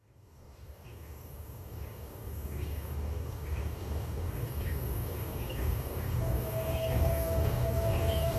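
Open-country ambience fading in from silence: many small birds chirping over a low rumble, and a single steady tone coming in near the end.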